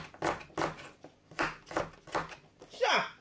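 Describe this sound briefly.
Crinkle-cut knife chopping raw carrot into strips on a cutting board.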